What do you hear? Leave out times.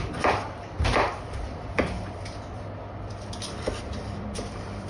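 A kitchen knife knocking and cutting on a wooden cutting board as kohlrabi peels are cut and handled.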